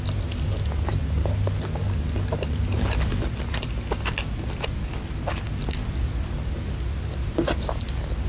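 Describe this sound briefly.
Close-miked biting and chewing of sambal-coated fried chicken.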